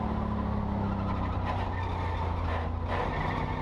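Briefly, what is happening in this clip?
Enduro race car's engine at full throttle, heard from inside the cabin.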